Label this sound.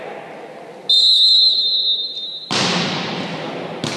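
referee whistle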